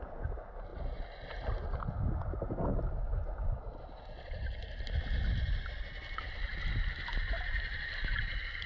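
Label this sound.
water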